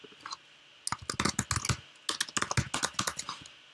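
Typing on a computer keyboard: two quick runs of keystrokes about a second each, with a short pause between them, after a couple of faint clicks.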